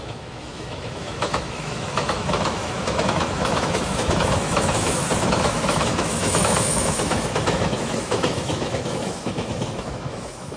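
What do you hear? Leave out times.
JR Shikoku 8000 series electric limited express train passing at speed.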